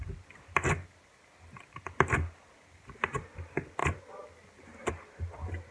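Homemade pink slime being pressed and kneaded against a tabletop with the fingers, giving irregular sharp clicks and pops as air pockets in it are squeezed out: a clicking slime.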